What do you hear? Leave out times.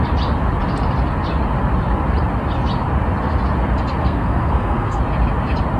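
Outdoor background: a steady low rumble with many short, faint high chirps of small birds scattered through.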